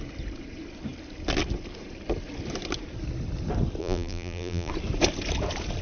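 Wind rumbling on the microphone, with a few sharp clicks and rustles from a water-filled fish weigh bag being handled.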